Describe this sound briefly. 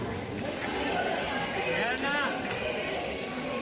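Badminton rally.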